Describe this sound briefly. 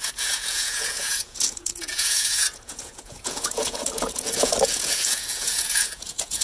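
Steel trowel scraping over a freshly formed, still-wet concrete curb.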